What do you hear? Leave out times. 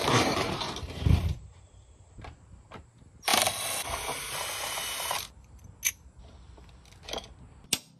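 Plywood sheets and metal hand tools being handled: scattered knocks, clinks and clatter.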